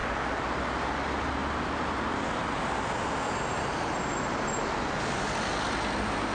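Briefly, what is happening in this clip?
Steady city street traffic: cars and buses driving past.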